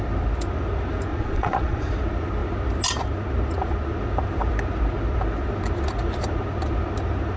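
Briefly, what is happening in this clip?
Sharp metal clicks and clinks from the small steel parts of an antique percussion pistol's lock being taken apart with a screwdriver and by hand: about seven separate clicks at uneven intervals.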